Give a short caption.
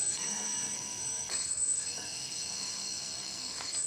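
Electric hydraulic pump of a Kabolite scale RC excavator whining at a steady high pitch. The pitch and loudness shift again and again as the boom and bucket are worked.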